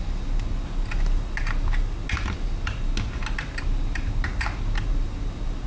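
Computer keyboard keys pressed in scattered, irregular strokes, a few quick clicks at a time with short pauses between.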